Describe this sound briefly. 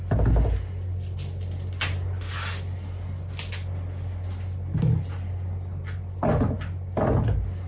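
Kitchen handling noises: a few dull knocks of things being set down or moved on a worktop.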